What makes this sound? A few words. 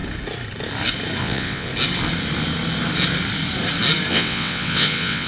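dirt bike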